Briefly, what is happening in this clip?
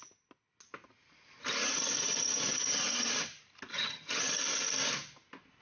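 Cordless drill boring through the car's sheet-steel body to drill out spot welds. It runs in separate bursts.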